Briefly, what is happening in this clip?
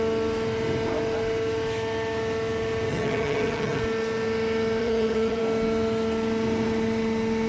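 Electric motor and hydraulic pump of a small hydraulic cardboard baler running: a steady, pitched hum with fainter higher tones that fade in and out.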